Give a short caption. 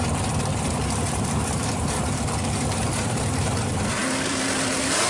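Chevrolet G-body drag car's engine idling with a steady rumble on the starting line.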